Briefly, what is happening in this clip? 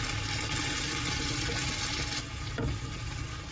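Food sizzling and bubbling in a hot pan, with a few sharp clicks of metal tongs and kitchen scissors.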